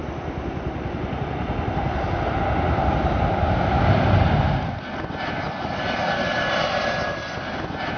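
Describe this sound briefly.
Airbus A320-family jet airliner landing.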